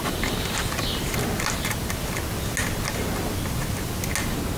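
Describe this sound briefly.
Light metallic clicks and ticks from a metal valve dust cap being turned on a Schrader valve stem to unscrew the valve core. The clicks are scattered and irregular, with a few sharper ones, over a faint steady hiss.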